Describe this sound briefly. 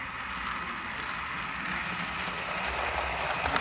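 Model trains running on track: a steady high hum throughout.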